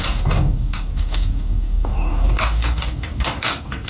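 An irregular string of small plastic clicks and taps from a Blu-ray case as a disc is handled and pressed onto the case's centre hub.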